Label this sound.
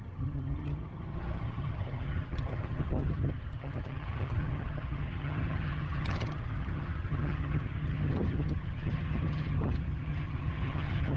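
wind noise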